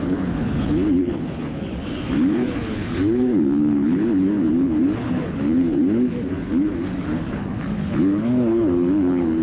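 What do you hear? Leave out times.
Onboard sound of a 250cc four-stroke motocross bike racing: the engine revs up and down over and over as it accelerates, shifts and backs off, with other bikes running close by.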